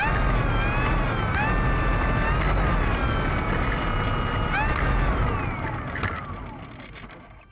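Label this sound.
RC plane motor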